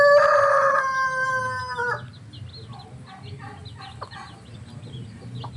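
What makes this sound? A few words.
rooster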